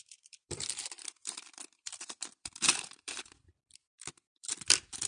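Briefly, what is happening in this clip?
Plastic bead bags crinkling while acrylic and faux-pearl beads rattle and click into the compartments of a clear plastic organizer box. It comes in irregular bursts.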